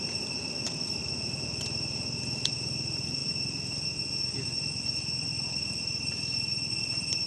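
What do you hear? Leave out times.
Steady insect chorus: a continuous high-pitched buzz holding one pitch, over a low background rumble.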